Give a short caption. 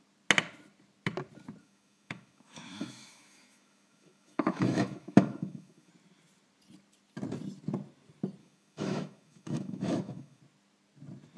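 Hand work on a Traxxas TRX 3.3 nitro RC engine on a wooden bench: a hex driver turning screws at the rear of the engine, with irregular clicks, scrapes and knocks of metal parts against the wood as the engine is handled and set down.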